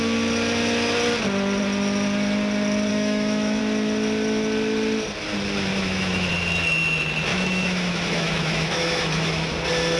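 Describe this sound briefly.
Race pickup truck's engine heard from inside the cab at race speed. Its pitch climbs under acceleration, drops sharply at each gear change, and falls away when the driver lifts off for corners.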